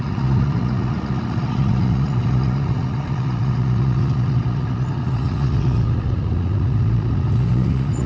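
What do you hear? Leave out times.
Dump truck's diesel engine running steadily under load as it backs through soft dirt and raises its bed to tip the load.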